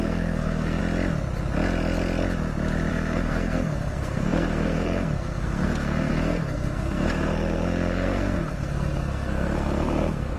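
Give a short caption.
Dirt bike engine running close to the microphone on rough ground.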